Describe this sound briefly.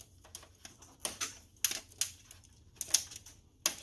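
A screwdriver and gloved hands clicking and clattering against the metal and plastic frame of an opened HP Color LaserJet printer during disassembly.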